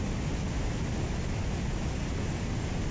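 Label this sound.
pink noise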